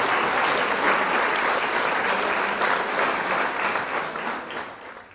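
Crowd applauding, the clapping fading out near the end.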